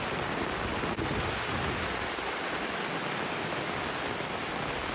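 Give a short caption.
Heavy rain pouring onto waterlogged ground and leafy plants: a dense, steady hiss.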